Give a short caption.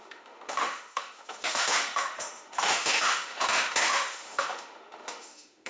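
A Showdown rally: the bead-filled ball rattles as it rolls and is hit back and forth by the players' bats, with a run of sharp knocks off the bats and the wooden side walls of the table.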